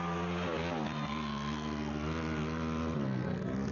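Dirt bike engine revving hard as it pulls away from a race start. The engine note holds high, dips briefly about a second in, drops about three seconds in and then climbs again.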